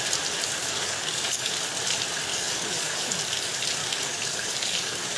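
Heavy rain falling, a steady hiss with scattered sharp drop ticks.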